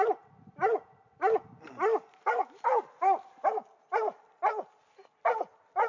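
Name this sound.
dog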